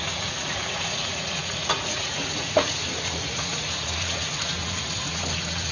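Chicken pieces and sliced tomatoes sizzling steadily in a metal kadai, with two brief light taps about two and three seconds in.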